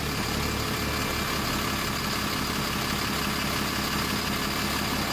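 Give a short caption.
Steady diesel engine drone of buses at a roadside stop.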